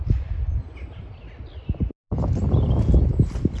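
Outdoor ambience with a few faint bird chirps. Just past halfway it drops out for an instant, then comes back louder with a low wind noise on the microphone.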